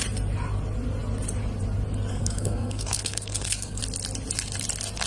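Thin plastic wrapper crinkling and crackling as hands handle and unwrap a stick of modelling clay, busiest in the second half, over a steady low hum.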